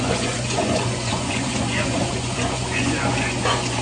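Water running steadily into a kitchen sink, over a constant low hum.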